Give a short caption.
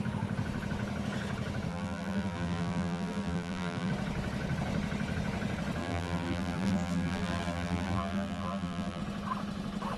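The single-cylinder diesel engine of a patpat, a two-wheel-tractor farm vehicle, running steadily under way.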